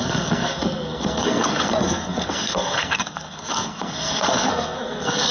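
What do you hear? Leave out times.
A cardboard shipping box being cut open and its flaps pulled back: irregular scraping, tearing and rustling of cardboard and packing tape, with short sharp clicks and crackles.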